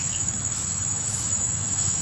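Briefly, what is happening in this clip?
Insects droning outdoors: one steady, high-pitched whine throughout.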